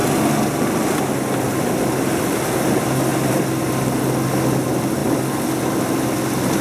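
Outboard motor of a coaching launch running steadily at cruising speed, a constant engine drone.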